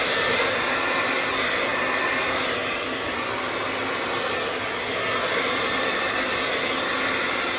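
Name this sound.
hair dryer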